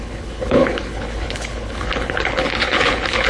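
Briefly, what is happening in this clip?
Clear plastic flour bag crinkling as flour is poured and shaken out of it into a metal baking pan.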